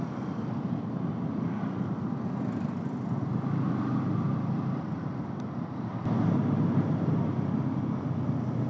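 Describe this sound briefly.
Motorcycle engine running under way at town speed, its pitch stepping up and down with the throttle, over a steady rush of riding wind.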